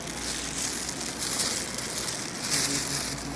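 Handling noise from fingers fumbling over a phone and its microphone: irregular crackly rubbing in short flares, over a steady low hum.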